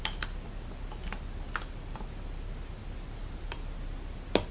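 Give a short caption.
Light scattered clicks and taps of plastic as a syringe is handled in a plastic medicine cup.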